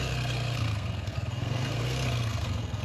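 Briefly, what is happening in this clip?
Air-cooled single-cylinder motorcycle engine running with an abnormal mechanical noise, which the owner puts down to a failed connecting rod.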